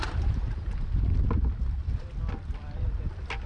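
Wind buffeting the microphone, a steady low rumble, with a few short sharp sounds about a second and a half apart.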